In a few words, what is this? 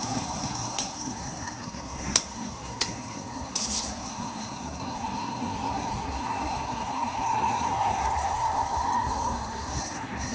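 pulse motor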